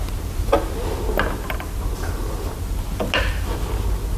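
A few faint clicks of a steel circlip being handled and pressed into place on a Hardy Spicer universal joint, the loudest about three seconds in.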